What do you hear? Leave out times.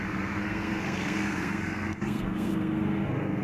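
Busy road traffic: motorcycles and cars passing close by over a steady engine drone.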